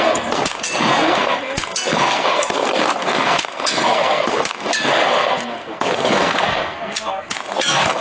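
KRISS Vector Super V CRB carbine firing subsonic .45 ACP rounds semi-automatically: a fast string of about fifteen or more shots at an uneven pace of a few per second.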